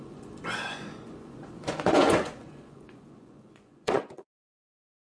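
A loud thump and clatter of a plastic milk jug and a cardboard cereal box being set down hard on a table, then a short knock about three and a half seconds in before the sound cuts off abruptly.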